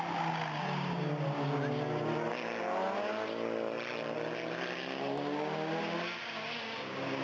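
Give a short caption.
Mitsubishi Lancer Evolution race car's engine revving hard through a corner, its pitch dropping and climbing again several times as it brakes, shifts and accelerates, with tyre squeal.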